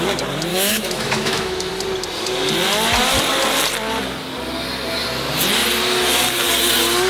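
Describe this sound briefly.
Drift car at full throttle, its engine note swinging up and down again and again as the throttle is worked, with tyres squealing as the car slides.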